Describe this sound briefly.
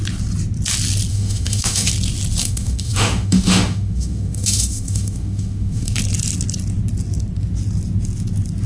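Crisp rava dosa being torn apart by hand, crackling in irregular sharp snaps.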